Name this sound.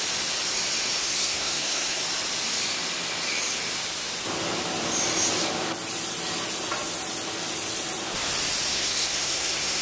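compressed air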